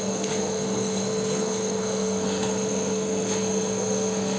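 Steady electrical hum, two low constant tones over a faint hiss.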